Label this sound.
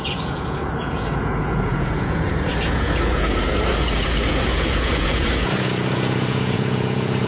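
car engine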